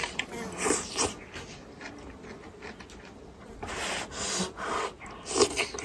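A person eating hot pot from a bowl, close to the microphone: slurping noodles and food off chopsticks and chewing, in a string of short slurps with pauses between them.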